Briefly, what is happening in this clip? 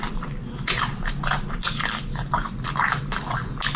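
Close-miked biting and chewing of crispy fried chicken: irregular crunches and crackles.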